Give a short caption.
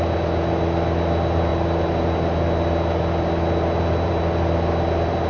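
Light single-engine aircraft's piston engine and propeller droning steadily in cruise, heard inside the cockpit. A thin, steady high whine sits above it.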